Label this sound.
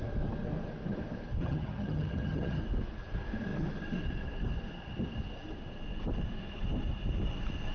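train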